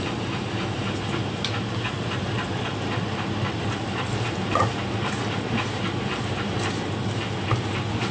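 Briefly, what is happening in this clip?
Oil sizzling and crackling steadily in a frying pan.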